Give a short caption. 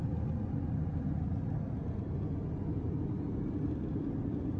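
Steady low rumble of in-flight cabin noise aboard an Airbus A330neo airliner, the engines and airflow heard from inside the cabin.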